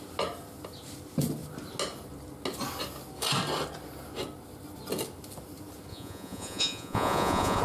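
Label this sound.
tyre lever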